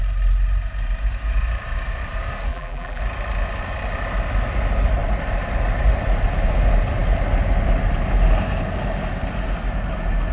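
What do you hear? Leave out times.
KTM 390 Adventure's single-cylinder engine running steadily while riding, under a heavy, fluctuating low rumble of wind on the microphone.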